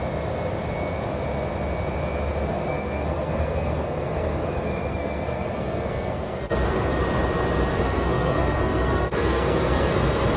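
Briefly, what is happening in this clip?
Cessna 208 Caravan's PT6A turboprop engine and propeller running steadily while taxiing, heard inside the cockpit as a constant roar with a faint high turbine whine that drifts slightly in pitch.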